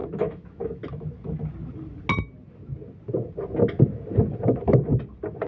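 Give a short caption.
Handling noises on a wooden slatted floor.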